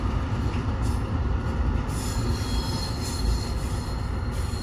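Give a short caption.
Two V180 diesel locomotives hauling a short ballast train past, with a steady low engine rumble and the wheels squealing on the rails.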